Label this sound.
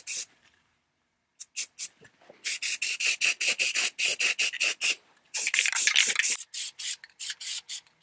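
spray can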